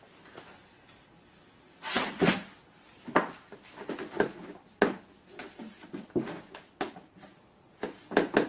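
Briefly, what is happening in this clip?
A cat playing: irregular bursts of scuffling and rustling with sharp knocks and clicks, four main bursts with scattered single clicks between them.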